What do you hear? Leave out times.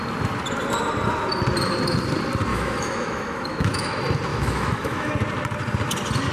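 Basketball game play on an indoor court: a ball bouncing repeatedly on the floor and sneakers squeaking in short high chirps, with voices in the background.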